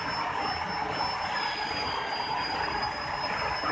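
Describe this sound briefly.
Hydraulic power unit of a two-station rubber molding press running.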